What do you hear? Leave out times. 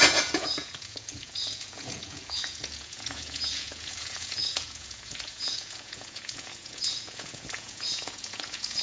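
Eggs frying and sizzling in a pan on a gas stove, with a few sharp metallic knocks and clatters from the pan, its metal lid and a spatula.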